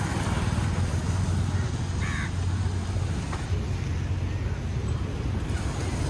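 Steady low rumble of street traffic, with a brief higher sound about one and a half seconds in.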